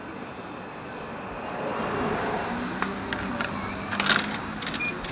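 Coins pushed one by one into the coin slot of a Fuji Electric vending machine, a few short metallic clinks in the second half, over street traffic noise that swells about halfway through.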